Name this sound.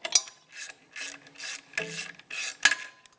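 ratchet wrench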